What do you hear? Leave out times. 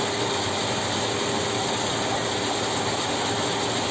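Stone crusher plant running, a steady loud mechanical din.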